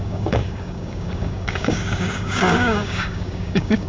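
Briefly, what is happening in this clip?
Steady low hum of a running car heard inside the cabin, with a few sharp clicks and knocks from handling.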